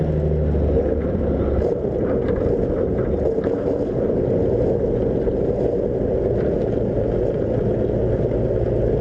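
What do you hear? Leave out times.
Bearhawk light aircraft's piston engine and propeller running at low power as it rolls out and taxis on a gravel river bar.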